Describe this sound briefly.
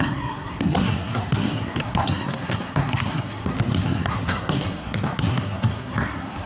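Basketballs being dribbled on court surfaces: a run of irregular bouncing thumps and sharper knocks, with a few short high squeaks.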